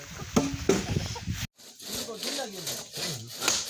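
Axes striking and splitting firewood logs, with two sharp blows in the first second and a half. After a sudden break, a hand saw works back and forth through a log in repeated rasping strokes.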